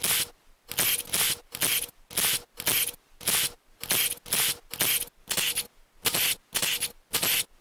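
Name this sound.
impact driver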